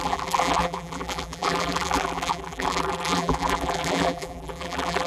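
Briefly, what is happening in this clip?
Crinkling, rustling handling noise.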